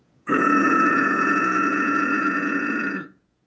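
A man's guttural extreme-metal vocal, one held, steady distorted growl lasting nearly three seconds before it stops.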